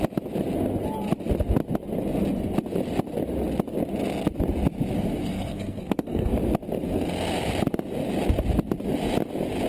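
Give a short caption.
Fireworks display: a continuous, dense barrage of bangs and crackles, the explosions following one on top of another with no break, heavy in the low end.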